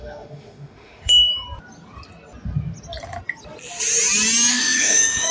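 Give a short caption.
Handheld electric milk frother whisking coffee in a tall glass.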